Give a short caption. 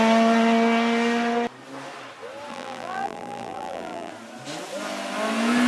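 Rally cars' engines revving hard and passing one after another on a tarmac stage.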